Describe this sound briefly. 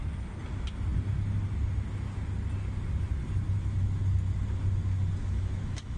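Cockpit noise of an ATR 72-600's twin Pratt & Whitney PW127 turboprops and propellers during the landing rollout, a loud steady drone with runway rumble.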